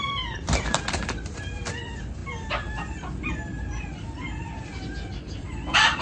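Live pigeon with its wings taped fluttering and flapping on the grass in short bursts, about a second in and again near the end. Between the bursts come faint, thin, falling whimpers from a puppy.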